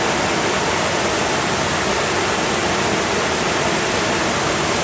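Homemade wooden dust-collector blower impeller spinning at speed, a steady loud rush of air and running motor with no change in pitch.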